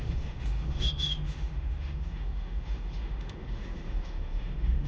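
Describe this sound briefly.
Steady low rumble of a vehicle rolling slowly in traffic, heard from inside the cabin.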